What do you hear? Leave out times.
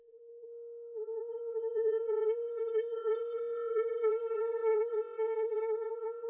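Alto saxophone playing one long note at a steady pitch.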